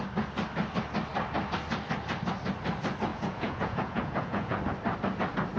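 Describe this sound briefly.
Steam locomotive working a train hard, its exhaust beating in a rapid, even rhythm over the clatter of the wheels on the rails.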